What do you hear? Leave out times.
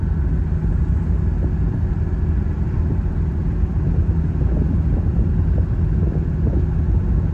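Steady engine and road noise heard inside a moving vehicle's cabin at cruising speed: a low, even drone.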